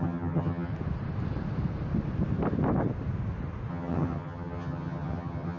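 Wind rumbling on the microphone of a bicycle-mounted action camera while riding, a steady low noise, with a brief louder burst of noise about halfway through.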